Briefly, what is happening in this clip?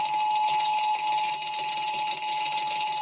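Emergency Alert System tornado-warning header: two short screeching bursts of SAME data.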